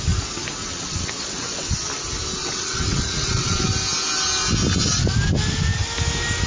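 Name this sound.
outdoor ambience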